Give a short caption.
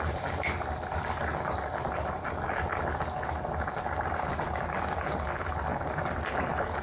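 Spicy-sweet sauce with pieces of patin fish bubbling at the boil in a pan: a steady wash of small bubbles popping.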